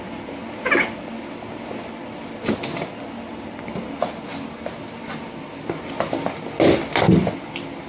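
Two cats play-fighting: a short meow about a second in, a few light scratches, then a burst of scuffling and thumps of bodies and paws on a wooden floor near the end, the loudest part.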